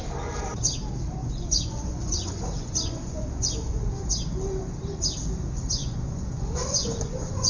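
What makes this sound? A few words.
bird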